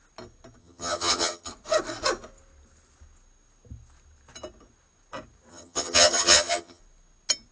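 Hand file rasping across the edges of a welded metal anvil block held in a vise, deburring its corners. The file goes in two runs of quick strokes, about a second in and about six seconds in, with the second louder, and a few light clicks between them.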